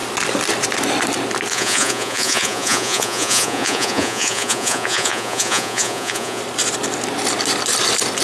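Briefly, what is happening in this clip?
Foil origami paper crinkling and creasing under the fingers as it is folded, with many small clicks and scrapes.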